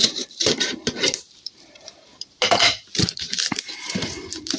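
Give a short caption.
Plastic shrink-wrap being torn and peeled off a trading-card tin, crackling and crinkling in long stretches.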